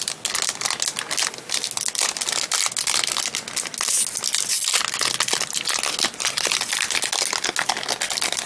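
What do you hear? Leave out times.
Foil Yu-Gi-Oh booster pack wrapper crinkling in the hands and being torn open: a dense, irregular run of sharp crackles.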